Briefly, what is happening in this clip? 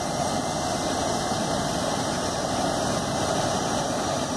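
Eurocopter EC135 helicopter on the ground with its twin turbines running and main rotor turning: a steady turbine whine over the rush of the rotor, holding level without spooling up or down.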